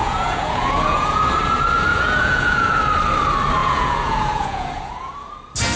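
A siren wailing, its pitch sliding slowly up and down over several seconds above a low noisy rumble, fading out about five seconds in. Near the end a swing band with brass cuts in abruptly.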